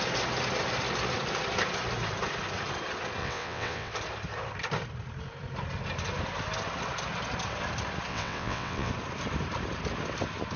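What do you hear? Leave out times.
Kubota L4508 diesel tractor engine running steadily under load while it drives a straw roll baler.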